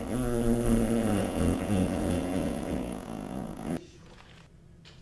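A low, buzzy, pitched drone lasting about four seconds and cutting off suddenly, then a short, loud flatulent burst about four and a half seconds in: a fart sound.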